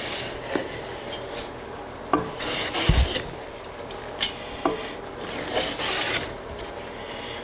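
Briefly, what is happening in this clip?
A metal hand plane shaving a dovetailed drawer side to flush a repaired joint.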